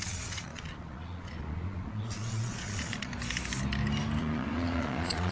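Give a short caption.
Aerosol spray paint can hissing in three long bursts, with short pauses between them.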